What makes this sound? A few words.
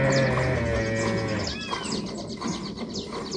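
cow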